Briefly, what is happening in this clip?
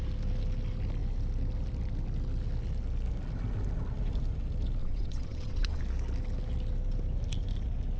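Fishing boat's engine running steadily.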